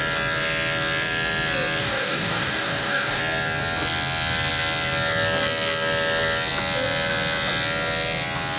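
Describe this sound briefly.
Corded electric dog grooming clippers running with a steady hum as they shave a dog's curly coat short. A few short sharp clicks break in.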